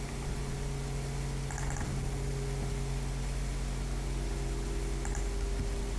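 Computer mouse clicks: a quick double-click about one and a half seconds in and another near the end, over a steady low hum.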